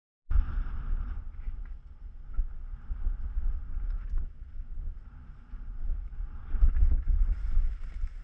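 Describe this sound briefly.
Wind buffeting a helmet camera's microphone in a loud, uneven low rumble as a mountain bike descends a dirt trail, with scattered sharp knocks and rattles from the bike over rough ground.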